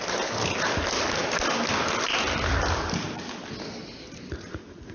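Audience applause, light and scattered, dying away over about three seconds.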